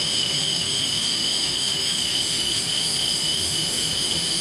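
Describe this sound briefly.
Crickets chirping in a steady chorus, a continuous high pulsing trill.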